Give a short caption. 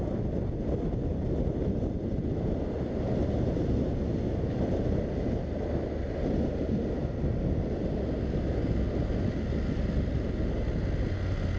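Wind rushing over a helmet-mounted microphone, with a BMW F750GS's parallel-twin engine running underneath as the motorcycle rides along.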